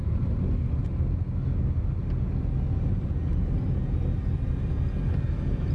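Car engine and tyres rumbling steadily while driving slowly over a rough, cracked road, heard from inside the cabin.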